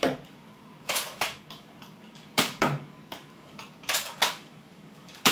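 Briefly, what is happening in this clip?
Toy Nerf dart blaster firing again and again.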